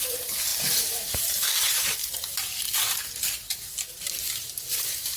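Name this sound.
leaf rustling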